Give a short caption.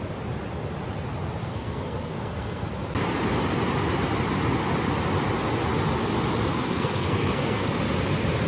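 Waterfall's water rushing steadily, heard across several spliced clips.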